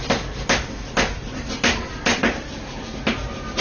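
Chalk writing on a chalkboard: about a dozen short, sharp taps and clicks at an irregular pace as each stroke meets the board.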